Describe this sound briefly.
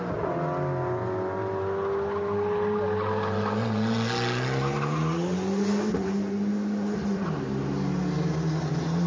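Rally car engine accelerating hard, its pitch climbing and dropping again and again as it shifts through the gears.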